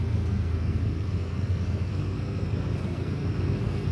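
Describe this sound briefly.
Vehicle engine running steadily close by while driving slowly along a gravel road.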